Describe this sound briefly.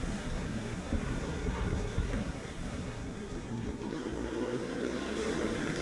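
Motorcycle engines running in traffic, their pitch rising and falling over and over as the bikes speed up and ease off, with steady wind rumble on the handlebar-mounted camera.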